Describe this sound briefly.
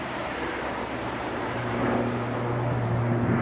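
Boeing 777 taxiing with its jet engines at idle.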